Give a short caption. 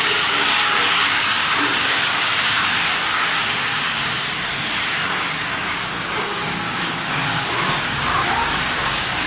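Model electric train running on layout track.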